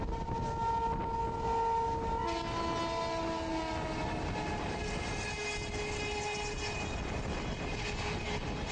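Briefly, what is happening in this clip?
An Indian express train's locomotive horn sounding repeatedly as it overtakes on the next track, its pitch dropping as it draws past.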